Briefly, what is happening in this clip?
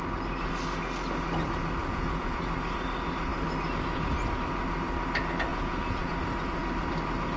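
Case IH MX120 tractor's diesel engine idling steadily.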